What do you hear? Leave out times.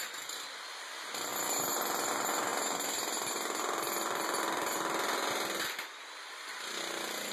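Corded electric demolition hammer chiselling into a tiled concrete floor.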